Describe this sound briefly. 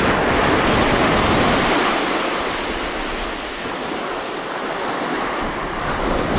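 Small ocean waves breaking and washing up a sandy beach.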